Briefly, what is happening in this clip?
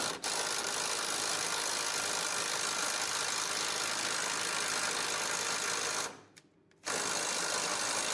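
Impact wrench hammering on a seized motor mount bolt that won't break loose: a few small clicks.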